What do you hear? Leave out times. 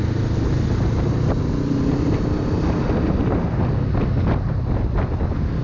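Steady wind buffeting the microphone of a helmet-mounted camera, over the running engine of a 2016 Honda CB500F, a parallel twin, as the motorcycle rides along at a constant pace.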